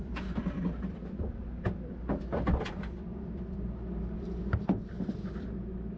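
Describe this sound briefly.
Scattered sharp clicks and knocks of things being handled over a steady low mechanical hum.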